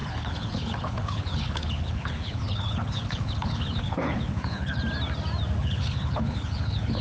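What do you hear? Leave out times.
A backyard flock of chickens clucking, with frequent high peeps from chicks and short sharp sounds scattered through.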